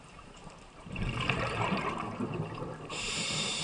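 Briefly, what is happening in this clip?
A diver's air heard underwater.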